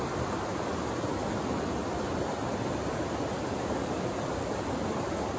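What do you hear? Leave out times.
Small mountain-stream cascade: water pouring over rock ledges into a shallow pool, a steady rush of falling water.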